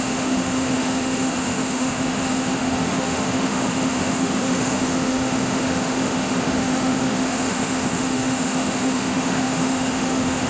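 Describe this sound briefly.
Compressed air hissing continuously from a leaking unloader (UL) valve under an Indian Railways electric locomotive, over a steady hum from the locomotive; the leak has cut off the locomotive's tractive effort.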